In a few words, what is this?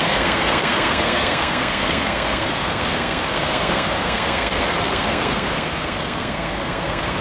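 ambient noise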